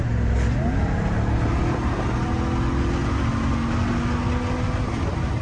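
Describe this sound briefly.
Ram TRX's supercharged 6.2-litre Hemi V8, breathing through an S&B aftermarket air intake, pulling hard under acceleration as heard from inside the cabin.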